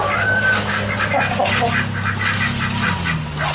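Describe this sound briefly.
Stall rake scraping and spreading pine pellet bedding over a dirt floor in repeated short strokes, with poultry calling now and then. A steady low hum sits underneath.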